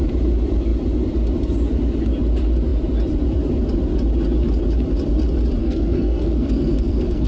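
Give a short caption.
Steady low rumble of a Boeing 737-700 taxiing, heard inside the cabin: its CFM56-7B engines at taxi power and the roll of the airframe.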